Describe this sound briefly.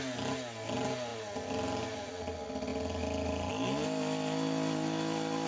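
Small two-stroke engine of a gas GoPed scooter idling.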